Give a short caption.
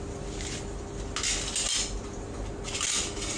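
Kitchen utensils clattering: a stainless-steel pot set down on the worktop and knives pulled from a metal utensil holder, in scattered short clinks and knocks.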